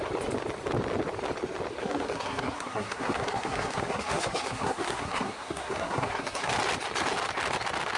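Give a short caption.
Steady running noise of a moving passenger train heard from inside the carriage, mixed with wind at the open window and frequent clicks and clatter from the wheels on the track.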